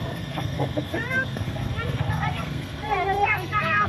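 Several people talking and calling out in high voices over a steady low background noise, the voices getting livelier in the second half.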